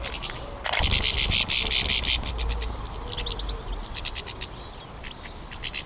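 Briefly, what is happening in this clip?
European goldfinches twittering in rapid, buzzy trills at a seed feeder. A few sharp knocks stand out, the loudest sounds, as the birds land on and peck at the feeder.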